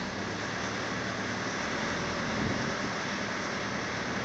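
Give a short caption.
Mazda BT-50's 3.0-litre turbo-diesel engine running, heard from inside the cab: it idles near 1,000 rpm.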